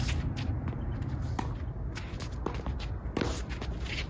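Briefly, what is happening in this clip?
Tennis rackets hitting a ball back and forth in a quick volley exchange.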